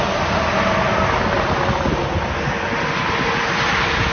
Sound effects > Vehicles
Sun Dec 21 2025 (12)
road, truck